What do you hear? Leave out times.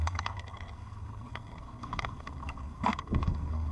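Bicycle rolling along a paved path.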